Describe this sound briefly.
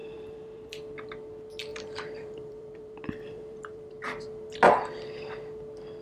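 Close-miked eating sounds: soft chewing and spoon clicks.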